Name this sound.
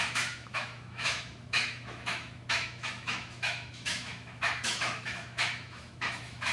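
panting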